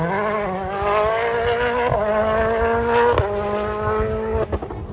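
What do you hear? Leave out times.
Rally car engines accelerating hard through the gears, the pitch climbing and dropping back at each shift.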